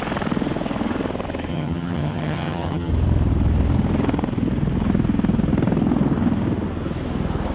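MV-22 Osprey tiltrotor running in helicopter mode: a rapid rotor chop over a steady engine noise, getting louder about two and a half seconds in and easing off again near the end.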